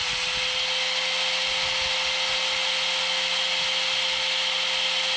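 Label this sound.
angle grinder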